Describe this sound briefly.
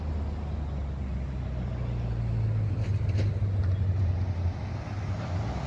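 A diesel semi truck pulling a lowboy trailer for an oversized load drives past close by, its engine working and its tyres loud on the road.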